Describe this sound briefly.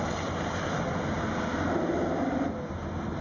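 Toyota Land Cruiser 100-series engine revving up and down under load as the SUV crawls and churns through deep mud, the wheels working for grip.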